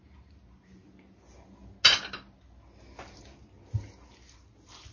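Hand mixing raw chicken thighs with marinade in a glass bowl: one sharp clink against the glass about two seconds in, then a couple of softer knocks.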